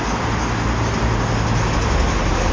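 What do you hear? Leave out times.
City street traffic: a steady low rumble of passing vehicles, growing slightly louder.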